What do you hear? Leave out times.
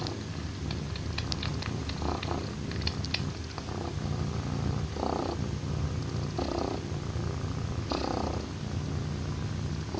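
Kitten purring steadily while comfort-sucking and kneading a fluffy bath rug, with runs of soft quick clicks from the sucking.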